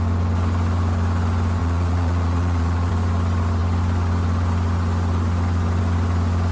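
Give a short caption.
Helicopter running steadily: a constant low, deep drone with a few fixed tones above it, unchanging in pitch and level.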